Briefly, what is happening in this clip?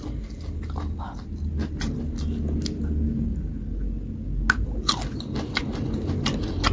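Chewing and crunching a bitten small citrus fruit, with many sharp wet mouth clicks.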